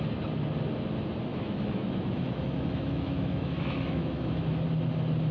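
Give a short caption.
Steady ride noise heard from inside a moving vehicle: a low engine or motor drone over road rumble.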